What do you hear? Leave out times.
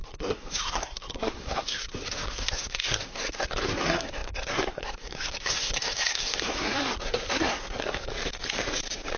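Close-miked biting and chewing of frozen shaved ice: a dense, loud crunching and crackling with no pauses.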